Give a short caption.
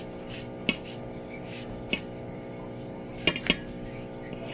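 Chef's knife cutting chunks off a bottle gourd held in the hand, with the pieces dropping into a stainless steel bowl: about five sharp clicks, spread apart, over a faint steady hum.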